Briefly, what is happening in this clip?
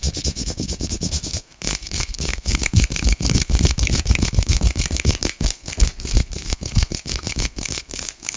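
Bare hands rubbing together close to a microphone in quick back-and-forth strokes, a fast swishing rhythm.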